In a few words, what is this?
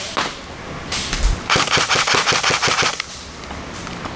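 airsoft gun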